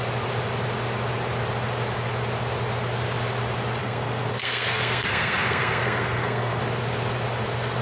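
A Japanese yumi longbow shot: a sharp crack of the string at release about four and a half seconds in, followed a little over half a second later by the arrow striking the target with a thud. A steady low hum runs underneath.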